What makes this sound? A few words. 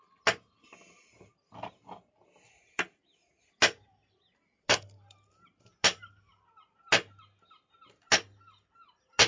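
hammer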